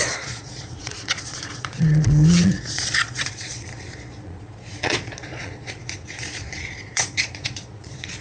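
Scattered crinkles, tears and clicks of packaging as a small cosmetics palette is unwrapped and handled, with a short hum from the woman about two seconds in.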